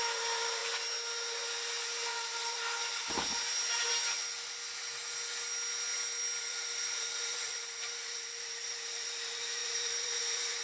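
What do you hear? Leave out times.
Dremel rotary tool running at high speed, its bit grinding around in a circle on sheet metal and only engraving a groove instead of cutting through.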